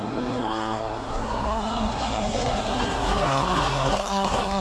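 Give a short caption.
Propeller engines of radio-controlled model airplanes in flight, their note rising and falling as the planes pass.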